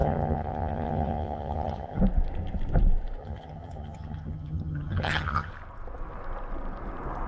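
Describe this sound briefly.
Sea water sloshing and splashing against a waterproof action camera bobbing at the surface of choppy water, coming in irregular surges.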